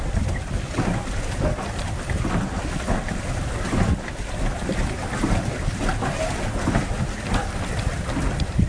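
Wind buffeting the microphone, with water lapping and splashing against a small boat's hull.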